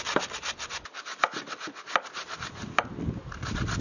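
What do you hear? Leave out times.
Raw potato grated on a handheld metal grater.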